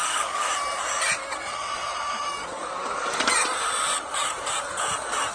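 A flock of hens clucking and calling all at once in a steady, overlapping chorus, with a few sharp knocks mixed in.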